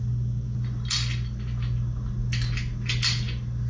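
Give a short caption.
Light metal clinks as engine main bearing caps are handled and set in place.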